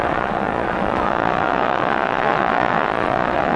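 Football stadium crowd: a steady wash of many voices from packed terraces, swelling a little midway.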